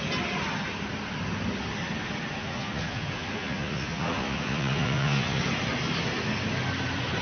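Road traffic: vehicle engines running and passing close over steady road noise, with the engine hum a little louder about four and a half seconds in.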